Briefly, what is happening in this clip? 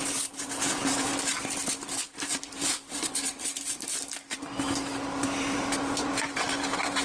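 Tightly sealed product packaging being worked open by hand: a dense, irregular run of crinkling and crackling as the plastic seal is pulled and torn.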